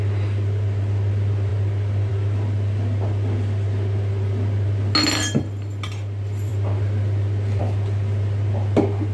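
A kitchen utensil clinking against a metal appe pan while the pan is being oiled: one ringing clatter about five seconds in and a sharp click near the end, over a steady low hum.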